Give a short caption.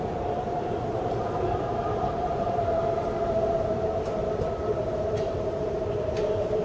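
Keikyu electric train heard from the cab: a steady electrical whine from its equipment, sliding slowly down in pitch.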